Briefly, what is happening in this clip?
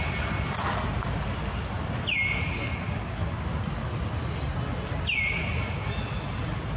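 Outdoor ambience with a steady low background noise.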